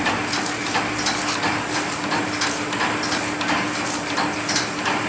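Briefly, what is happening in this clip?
Heat-cutting plastic bag making machine running, with a steady hum, a high steady whine and a quick, even clicking from its feeding and cutting cycle.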